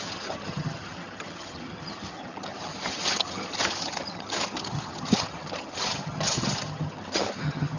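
Footsteps through dry grass, faint at first, then steady at about two steps a second from around three seconds in.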